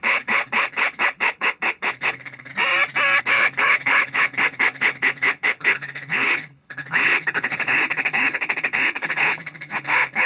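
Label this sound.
duck call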